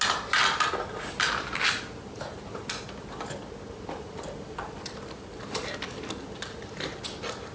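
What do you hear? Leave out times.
Small dog chewing and gnawing at something between its paws: faint scattered clicks and crunches.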